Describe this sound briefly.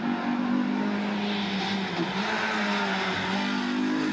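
Renault Clio Cup race car's four-cylinder engine revving hard under full acceleration, its pitch climbing and dropping back again and again with the gear changes.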